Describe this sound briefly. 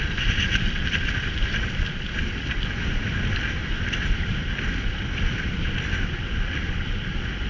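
Mountain bike being ridden, heard from a camera mounted on the rider or bike.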